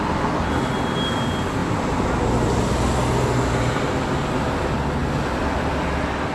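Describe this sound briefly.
Steady city street traffic noise.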